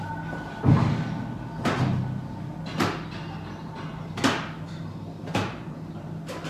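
Laundry and a laundry basket being handled: a soft thump about half a second in, a rustle, then four short, sharp knocks spaced roughly a second apart. A faint steady hum runs underneath.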